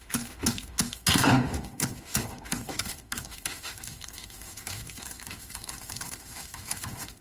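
Metal wire whisk mashing and stirring crumbled tofu on a plate. Repeated scraping knocks of the whisk against the plate come about three a second at first, with one louder knock about one and a half seconds in, then softer and sparser strokes.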